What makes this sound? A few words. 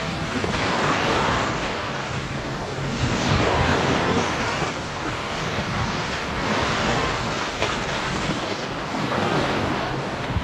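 surf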